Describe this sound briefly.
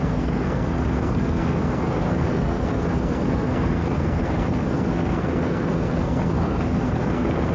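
Steady aircraft engine noise with a low hum.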